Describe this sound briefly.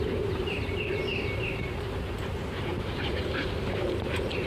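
Outdoor backyard ambience.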